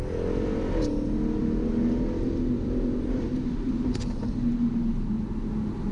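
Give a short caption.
Audi RS7's twin-turbo V8 with modified exhaust, running under way at highway speed and heard from inside the cabin together with road noise.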